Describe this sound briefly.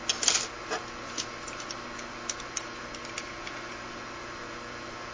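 Light metallic clicks and taps from handling small metal parts and tools, a caliper against an aluminum cap.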